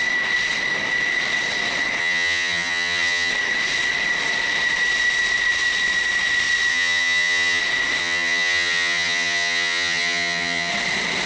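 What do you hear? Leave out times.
F-16's single jet engine at taxi power: a steady high-pitched whine.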